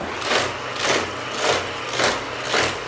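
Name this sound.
toy car track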